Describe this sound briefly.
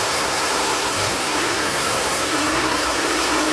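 Handheld iTeraCare terahertz health blower running steadily, a hair-dryer-like fan rush with a constant low hum that swells and dips slightly.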